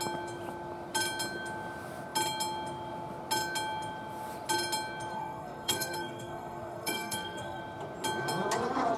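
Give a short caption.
Level-crossing warning bell.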